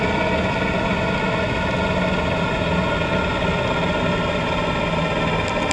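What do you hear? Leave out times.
Steady mechanical drone made of several tones that slowly drift in pitch, heard through an underwater camera, with a few faint sharp clicks.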